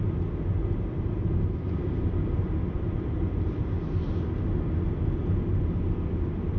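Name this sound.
car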